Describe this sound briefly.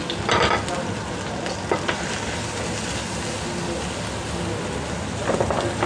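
Minced garlic sizzling steadily in hot oil in a nonstick wok.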